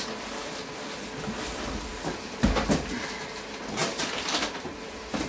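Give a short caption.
Cardboard box flaps and plastic wrapping rustling and crinkling as a plastic-wrapped PC tower case is lifted out of its shipping box.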